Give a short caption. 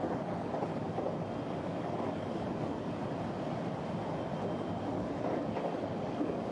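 Steady running noise of an electric train at speed, heard from inside the car: wheels on the rails and the rumble of the running gear.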